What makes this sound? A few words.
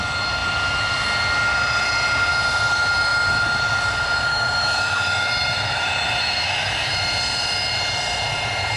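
jet engine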